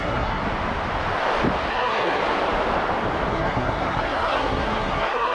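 Steady wind buffeting the microphone over shallow sea water lapping on a sand beach.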